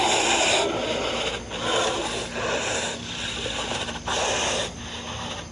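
An unseen wild animal giving a run of harsh, rasping calls with no clear pitch, each under a second long, one after another with short breaks. It sounds agitated: 'whatever it is pissed off'.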